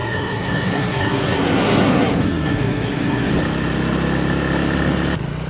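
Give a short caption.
Honda CB150 motorbike riding at road speed, its single-cylinder engine a steady drone under wind and road noise.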